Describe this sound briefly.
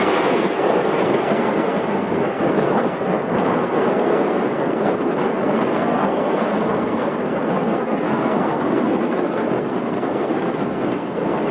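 Boeing 747's four jet engines on final approach as it passes overhead: a high whine over a broad jet rumble.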